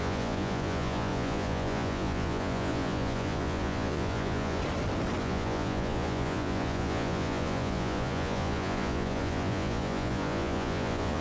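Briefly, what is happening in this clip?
Animal stampede rumble, very loud and heavily distorted: a dense, steady roar with no rhythm or breaks.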